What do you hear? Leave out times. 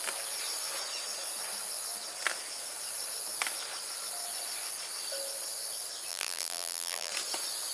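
Insects droning steadily at a high pitch.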